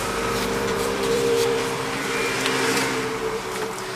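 Automatic transmission solenoid wired to a car battery, giving a steady hum that weakens near the end. A solenoid that sounds when powered is working; a broken one stays silent.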